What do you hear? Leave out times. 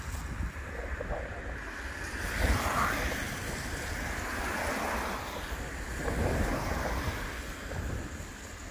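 Wind buffeting the microphone over the hiss of traffic on a wet road.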